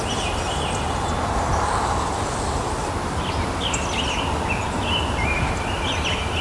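Birds chirping in short high calls, more of them in the second half, over a steady low background rumble.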